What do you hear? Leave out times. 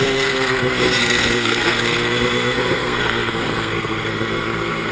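Snowmobile engine running at low revs, a steady drone whose pitch sinks slowly.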